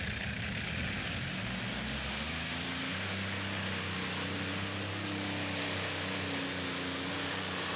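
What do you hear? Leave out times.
Multi-engine modified pulling tractor's supercharged V8 engines running loud at full throttle under load.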